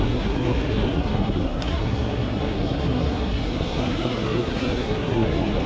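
Ocean surf washing at the shoreline with wind buffeting the microphone: a steady, heavy rush of noise.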